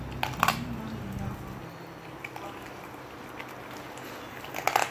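A puppy chewing and biting into a raw pheasant, with a few sharp crunches about half a second in and again near the end. A low steady hum lies under the first second and a half.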